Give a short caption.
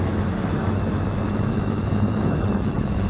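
Eye One Xtreme quadcopter's electric motors and propellers whirring steadily in flight, heard from the Mobius camera mounted on the drone, so the motor hum and prop noise are close and loud.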